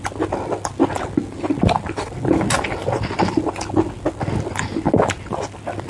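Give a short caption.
Close-up eating sounds of chicken curry and rice eaten by hand: irregular chewing, biting and crunching as meat is gnawed off a chicken bone.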